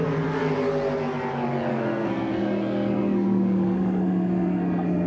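Unblown (non-supercharged) racing drag boat engines running hard on a pass, their pitch sliding steadily downward and then holding a steady low note.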